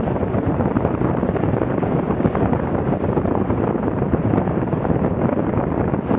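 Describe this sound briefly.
Heavy wind buffeting the microphone, with water rushing and splashing along the hull of a Farrier F-82R trimaran sailing at around nine knots. A steady, dense roar with no let-up.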